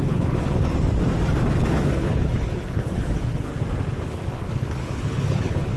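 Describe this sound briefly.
Motor scooter engine running as it is ridden through city traffic.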